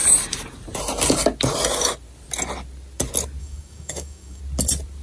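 Hands handling Beyblade parts, hard plastic and metal pieces, on a tabletop. There is scraping and rustling for about the first two seconds, then a few light clicks, and one sharp click near the end as a metal fusion wheel is picked up.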